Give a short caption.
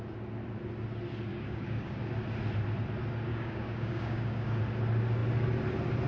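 A Korail 7400-class diesel locomotive approaches and passes, its engine a steady low drone that grows louder as it nears.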